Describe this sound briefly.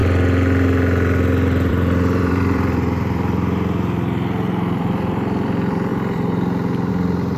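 Small gasoline engine of a walk-behind lawn mower running steadily at constant speed.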